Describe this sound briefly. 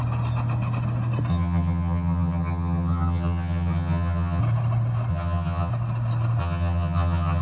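Diesel engines of heavy earthmoving machinery running steadily, a constant deep hum with shifting engine and mechanical noise above it.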